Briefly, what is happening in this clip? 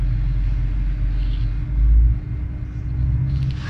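Cabin sound of a GWR Class 800 bi-mode train running on its underfloor diesel engines: a steady low rumble and hum of engines and wheels.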